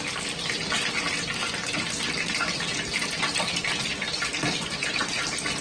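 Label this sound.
deep frying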